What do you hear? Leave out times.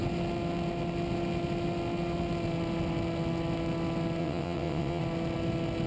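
Skywalker FPV plane's electric motor and propeller droning in flight, heard from the onboard camera.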